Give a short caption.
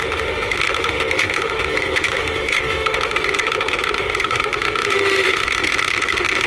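Speedboat engine running at speed under a loud rush and buffeting of wind and water.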